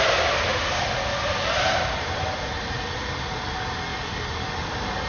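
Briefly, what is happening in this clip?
Racing FPV quadcopter's motors and propellers whirring in flight through a concrete parking garage, over a steady low rumble.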